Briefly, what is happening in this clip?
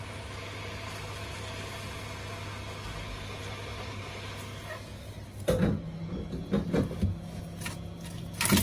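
Hand-held heat gun blowing steadily on the edge of a cracked tablet screen, warming the adhesive under the glass.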